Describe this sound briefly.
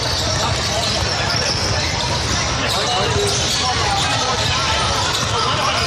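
Basketball game sounds in a large hall: a steady din of many indistinct voices, a ball bouncing on the court, and sneakers squeaking now and then.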